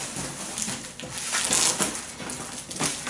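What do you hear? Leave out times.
Plastic stretch wrap film being pulled off a hand roll and wound around a cardboard box, with irregular crackling and rustling as the film unspools and drags over the cardboard.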